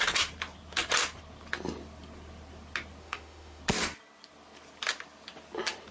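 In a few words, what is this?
air rifle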